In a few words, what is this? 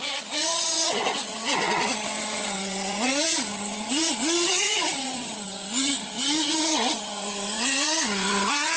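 RC nitro engine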